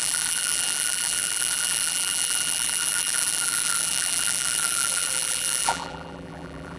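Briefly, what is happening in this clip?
Power ratchet spinning out cylinder head bolts.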